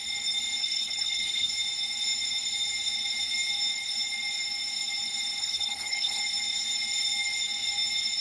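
Building fire alarm ringing continuously at a steady, loud level, set off by activating a manual call point during a fire-alarm system test.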